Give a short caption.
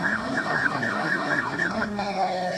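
Emergency vehicle sirens on passing police cars.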